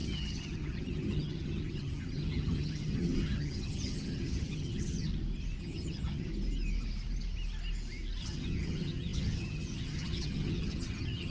Kirchmöser Ost - starlings /w air traffic noise
many Starlings gathering in the trees around, unfortunately I've missed the moment a minute later, when they all flew away in one great rush. Constant rumble of aircraft on this Sunday afternoon in early autumn.
(Sony PCM D50, Primo EM172)
Brandenburg, Deutschland, 25 September 2022, ~13:00